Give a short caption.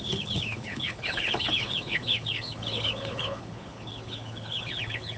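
Young chickens peeping.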